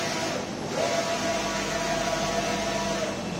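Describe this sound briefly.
Yaselan double-sided sublimation fabric printer running as its print-head carriage sweeps back and forth.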